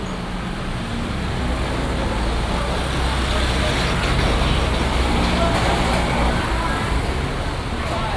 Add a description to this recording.
Walking through the Food Shop Street, traffic sound